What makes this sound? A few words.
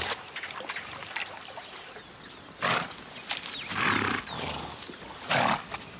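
animal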